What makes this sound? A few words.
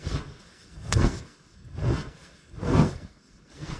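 swung tube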